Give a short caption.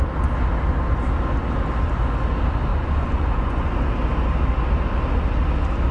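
Inland motor tanker's diesel engine droning steadily as the vessel passes: a low rumble with a faint steady hum on top.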